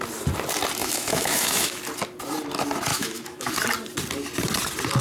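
A blade slicing the tape seal on a small cardboard box, loudest as a sharp scrape right at the start, followed by scratchy rustling as the box flaps are pulled open and the packaging inside is handled.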